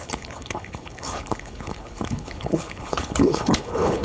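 Small dog licking a person's nose close to the microphone: quick wet tongue smacks and clicks, growing louder in the last second.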